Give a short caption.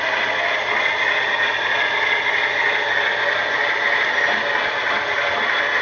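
Model Beyer Garratt locomotive running steadily along the track, its electric motor and gearing whirring and its wheels rolling on the rails with the freight cars behind, without a break or change in pace.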